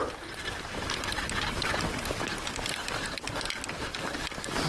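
Fat bike being ridden over snowy, sandy ground, its tyres crunching with dense, irregular crackling clicks.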